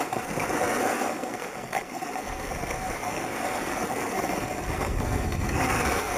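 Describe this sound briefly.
Riding down a groomed snow run: edges scraping and sliding on packed snow, with wind rushing over the microphone.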